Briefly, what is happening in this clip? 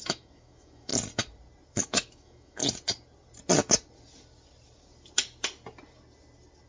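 Bottle of hot sauce shaken upside down over a plate.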